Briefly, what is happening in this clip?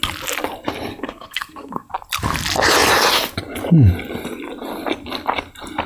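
Close-up mouth sounds of a person chewing and crunching a hand-eaten mouthful of rice, kidney beans, meat and raw greens, with many small wet clicks.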